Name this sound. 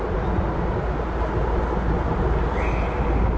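machinery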